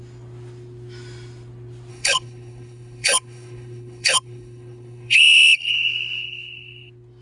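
Workout interval timer counting down: three short beeps a second apart, then one longer beep lasting about a second and a half that signals the start of the next timed interval. A steady low electrical hum runs underneath.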